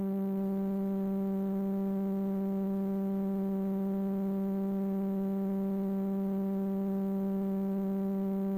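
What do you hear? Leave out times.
A steady electrical hum with a row of higher overtones, unchanging throughout: line hum on the audio of a video feed with no signal.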